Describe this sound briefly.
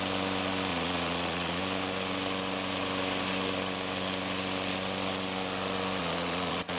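Sears Craftsman 21-inch mower's 6.5 HP Briggs and Stratton single-cylinder engine running steadily at an even speed.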